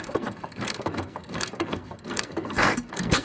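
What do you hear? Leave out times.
Antique hit-and-miss engine running unloaded on a stronger governor spring.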